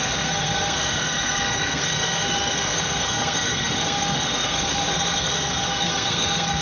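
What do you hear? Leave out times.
CH-47 Chinook helicopter running on the ground, heard from inside its cargo bay: a loud, steady turbine whine made of several high tones over a low rumble, unchanging throughout.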